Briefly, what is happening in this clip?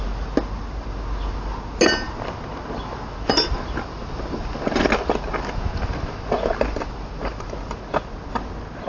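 Metal hand tools clinking and rattling as they are handled and rummaged through, in irregular bunches of sharp clinks with short pauses between.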